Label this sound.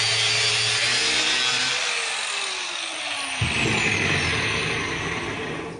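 angle grinder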